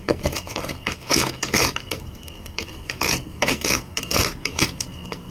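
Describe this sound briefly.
A flat metal pick scraping and chipping at packed dirt and gravel around an embedded stone, in a long run of sharp clicks and scratches.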